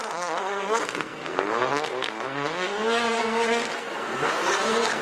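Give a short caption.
Ford Fiesta rally car's engine revving hard and backing off again and again through a tight turn.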